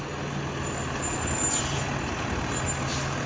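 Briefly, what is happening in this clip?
Automated side-loader garbage truck's diesel engine running with scattered knocks.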